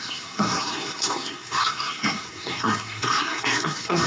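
Wooden spatula scraping and tapping against a nonstick pan while it stirs and breaks up lumps of jaggery melting in ghee, in a string of short, irregular strokes.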